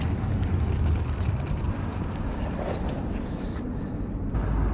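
Outdoor street ambience: a steady low rumble of city traffic with wind on the microphone, and a short sharp click near the end.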